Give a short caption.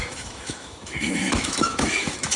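Punches and kicks landing on a hanging leather heavy bag.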